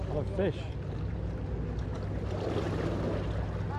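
Steady low drone of a motorboat engine running on the water, with wind noise over it and a brief voice about half a second in.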